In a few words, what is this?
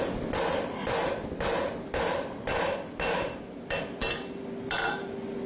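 hammer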